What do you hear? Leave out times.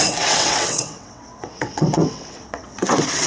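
Small cardboard candy boxes being torn open and handled by hand: crinkling and tearing of the packaging with many short clicks and taps.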